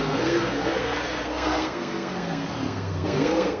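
Dirt super late model race car's V8 engine at full speed on a solo qualifying lap. The engine note wavers up and down as the car goes around the oval, with a rise and fall near the end.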